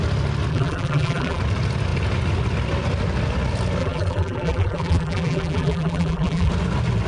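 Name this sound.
race car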